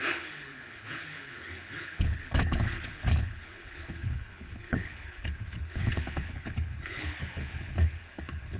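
Handling noise close to a superkart's onboard camera: irregular clunks, knocks and clicks as a helmet and gear are set down in the stopped kart, with a race suit rubbing against the camera near the end. The engine is not running.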